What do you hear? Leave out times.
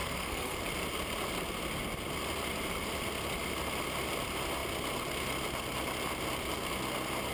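Ninja racing kart's engine running hard and steadily at racing speed, heard from the onboard camera inside the kart's cage, with no pauses or big changes in pitch.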